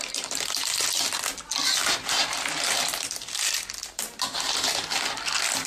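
A spatula stirring and tossing saucy seafood in a metal pan: cockle shells and crab pieces clatter against each other and the pan in a continuous, busy run of small clicks and rustles.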